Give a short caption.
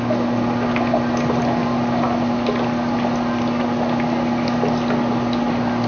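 Small HHO (oxyhydrogen) torch flame burning through the side of an aluminium drink can.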